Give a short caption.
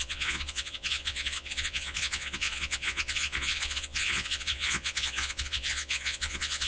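Steady fast typing on an ai03 Vega mechanical keyboard fitted with stock Gateron Cream Soda switches, a polycarbonate plate, no foam, and GMK keycaps.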